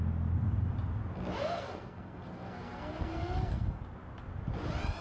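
Cordless drill working into a pressure-treated post: the motor runs steadily at first, then twice whines up and back down in pitch as the trigger is squeezed and let go.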